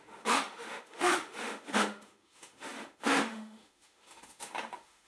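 Hand saw cutting through the bottom of a tank in uneven back-and-forth rasping strokes, about one a second, growing weaker near the end.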